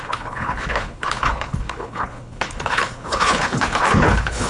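Christmas light strands and a wrapper clip being handled: irregular small clicks and rattles of bulbs and wire knocking together and against a table, with a duller knock a little after four seconds.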